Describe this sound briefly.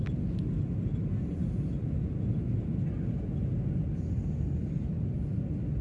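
Steady low rumble of a jet airliner's engines and airflow heard from inside the passenger cabin.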